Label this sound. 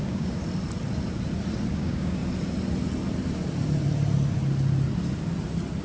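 motor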